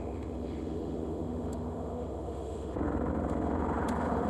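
A faint, steady, low pulsing hum like a small motor. About three seconds in it is joined by louder splashing as a hooked mullet thrashes at the surface beside the landing net.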